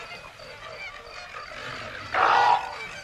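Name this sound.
animal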